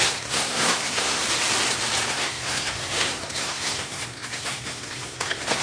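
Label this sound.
handling noise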